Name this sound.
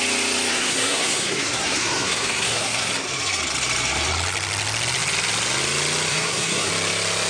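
car engine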